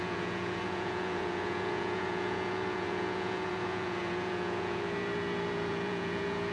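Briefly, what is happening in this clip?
Speedboat engine running steadily at cruising speed, heard from on board, its pitch shifting slightly now and then.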